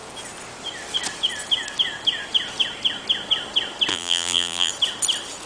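A songbird singing a long, even run of quick repeated downslurred chirps, about four a second. It starts about half a second in and stops shortly before the end.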